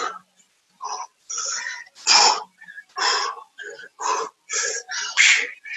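A person breathing hard and fast while exercising: sharp puffs of breath about every half second, the loudest about two seconds in.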